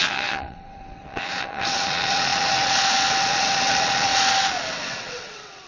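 Zelmer Typ 338.0 vacuum cleaner motor, its carbon brushes freshly bedded in, running with a steady whine over a rush of air; the sound briefly dulls about a second in. Near the end it is switched off and the motor spins down, its whine falling in pitch as it fades.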